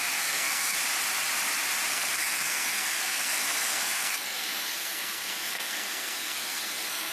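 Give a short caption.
Hot oil sizzling steadily in a frying pan around tofu-and-lupin fries, with a few sharp clicks of utensils on the pan.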